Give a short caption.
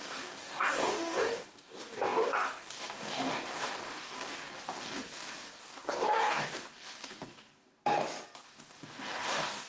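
Non-stick Tefal pans and pots knocking and clattering against each other and the table as they are lifted out of a cardboard box and stacked, with packing and cardboard rustling between the knocks.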